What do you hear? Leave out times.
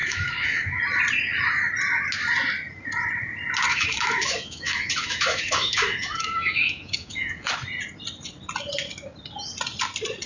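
House crows feeding: sharp, scattered taps of their beaks pecking at food.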